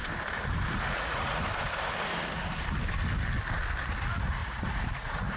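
Skis sliding and scraping over snow in a steady hiss, with wind buffeting the microphone underneath.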